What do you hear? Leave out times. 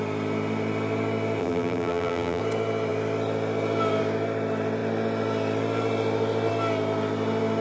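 An engine running steadily at constant speed, a continuous hum made of several steady tones that holds the same level throughout.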